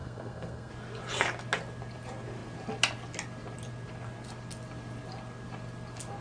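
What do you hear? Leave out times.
Close-up eating of boiled shrimp: irregular wet smacks and sharp clicks of chewing and lips, about a dozen.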